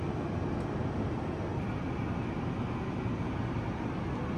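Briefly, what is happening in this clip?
Steady cabin noise of an Airbus A380 in flight: an even, deep rush of airflow and engines.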